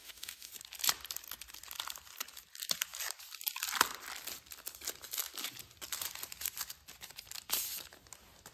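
Thin plastic packaging bag crinkling and tearing as it is pulled open by hand, a dense run of small irregular crackles.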